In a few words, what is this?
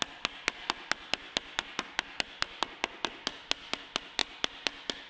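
slapper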